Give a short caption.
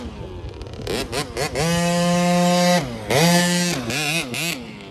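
KTM 50 youth dirt bike's small two-stroke single-cylinder engine revving up and down over and over as it is ridden, its pitch repeatedly rising and falling, with a few short stretches held steady at high revs.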